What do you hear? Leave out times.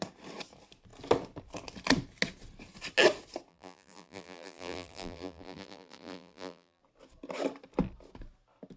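Cardboard shipping box being opened by hand and the shrink-wrapped card boxes inside slid out and stacked: irregular scraping and rubbing of cardboard, with a few sharper knocks as boxes are set down.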